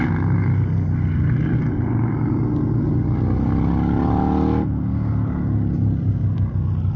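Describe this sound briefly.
Motorcycle engines running loud.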